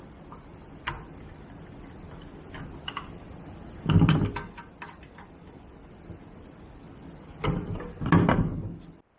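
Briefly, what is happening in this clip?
Clicks and clunks of hand work at a car's wheel hub and wheel.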